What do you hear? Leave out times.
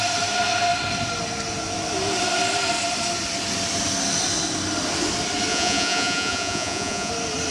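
ICE 3 high-speed electric train moving along the platform close by: a steady whine from its traction equipment at several pitches over the rumble of the wheels.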